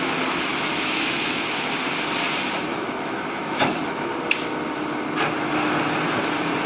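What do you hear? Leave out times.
Diesel engine of a rail-mounted excavator running steadily, revving up and down several times as the machine works.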